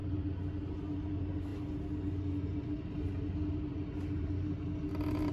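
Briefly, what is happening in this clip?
An engine running steadily: a low hum with a steady tone.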